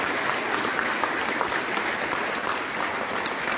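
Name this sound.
applause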